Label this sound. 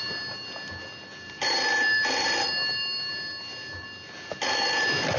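telephone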